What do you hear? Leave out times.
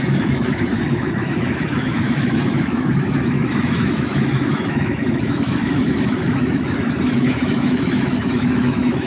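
Freight train passing at close range.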